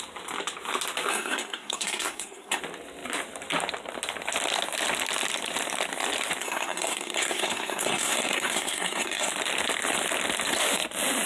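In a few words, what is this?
plastic packaging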